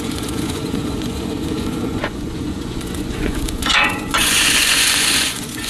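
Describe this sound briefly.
Squid skewers sizzling in oil on a hot flat steel griddle, the sizzle swelling louder at times.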